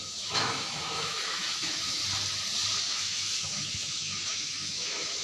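A steady hiss, with a faint short sound a little under half a second in and another near the end.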